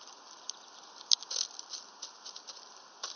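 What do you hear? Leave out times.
A great tit pecking at peanuts through a mesh feeder bag.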